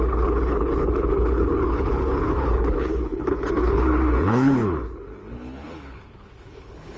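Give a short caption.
Dirt bike engine running hard under throttle.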